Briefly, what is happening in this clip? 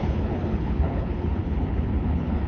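Interior running noise of a Kyoto Subway Karasuma Line 20 series train: a steady low rumble of the car on the rails.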